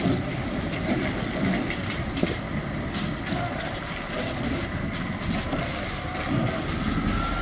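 Fire engine's engine and pump running steadily, with the hiss of a hose spraying water onto a burning car, and a thin whine rising in pitch near the end.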